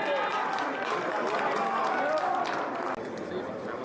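Several voices shouting over one another at a rugby match, with scattered short knocks. The sound drops suddenly about three seconds in, to quieter calls.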